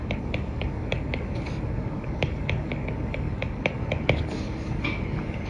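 Calculator keys being pressed: a faint run of short, irregular clicks, a few each second, as a sum is keyed in.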